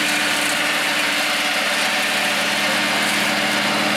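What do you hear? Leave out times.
Two-cylinder 954 cc diesel engine of a 22 hp mini crawler tractor running steadily under load, driving a Zanon TML 115 flail mower through tall grass and brush.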